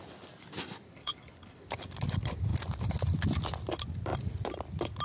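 A small metal pick scraping and clinking against gravel and rock: a dense string of irregular sharp clicks and scrapes that starts about one and a half seconds in, with only a few scattered clicks before it.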